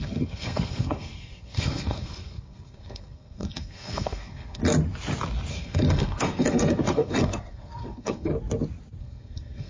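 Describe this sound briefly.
Scattered handling noises of gloved hands working a metal padlock hasp set in epoxy on a fridge door.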